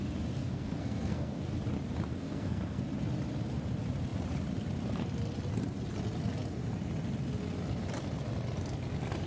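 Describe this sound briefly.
A long procession of motorcycles riding past, their engines making a steady, loud, low rumble that never lets up, with scattered short sharper sounds.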